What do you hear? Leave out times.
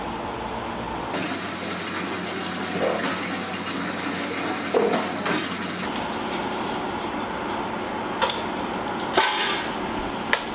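Restaurant kitchen sounds: a steady rush of water or hissing steam.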